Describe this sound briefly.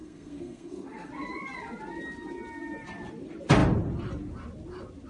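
Fantail pigeon cooing on and on in a low, rolling warble.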